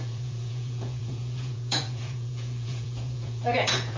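Stirring a pot of spaghetti sauce on the stove with a utensil: two sharp clinks about two seconds apart with soft scraping between, over a steady low hum.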